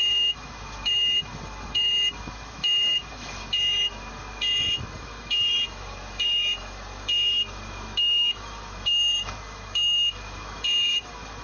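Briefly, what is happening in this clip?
Reversing alarm of a Cat 424B backhoe loader beeping.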